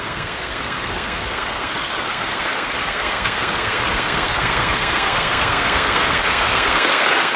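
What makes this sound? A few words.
rain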